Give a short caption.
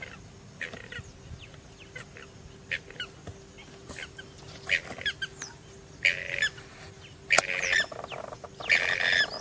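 Wetland birds calling.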